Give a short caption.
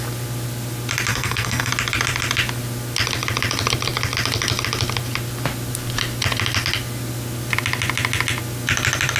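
Typing on a 60% mechanical keyboard with Cherry MX Black (retooled) linear switches lubed with Krytox 205g0, mounted on an aluminium half-plate with PBT keycaps.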